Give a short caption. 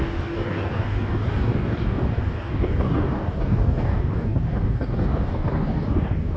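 Car climbing a steep uphill road.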